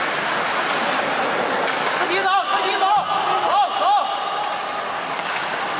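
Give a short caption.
Ice hockey play in a crowded rink: a crowd of spectators chatting and calling out throughout, with occasional sharp knocks of sticks and the puck.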